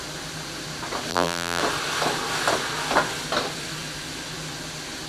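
Chicken stir-frying in a wok over a gas wok burner: a steady sizzling hiss, with about six sharp metal clatters from the ladle working the wok in the middle of the stretch.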